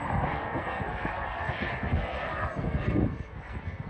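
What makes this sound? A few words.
model jet engine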